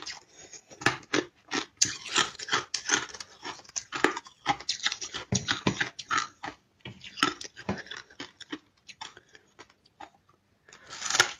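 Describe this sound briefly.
Thin sheet ice topped with frozen pink shaved ice being bitten and chewed: runs of rapid, sharp cracking and crunching, with two short pauses between bites.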